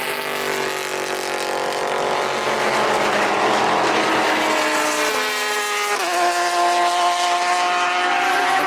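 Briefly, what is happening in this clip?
Race car engines at speed, several cars overlapping, sports-prototype and GT machines. The engine notes step up and down in pitch as the cars shift gears through the corners.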